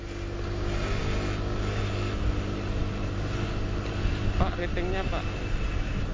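Honda Vario scooter engine running steadily on the move, with road and wind noise on the action-camera microphone; the sound fades in over the first second. A short voice is heard near the end.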